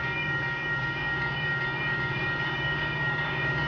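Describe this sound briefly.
Diesel MBTA commuter train approaching and passing: a low engine drone grows louder under a steady high ringing.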